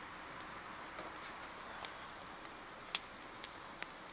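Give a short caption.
Wood fire crackling in a perforated steel Petromax fire pit, a soft hiss with scattered sharp pops, two of them loud.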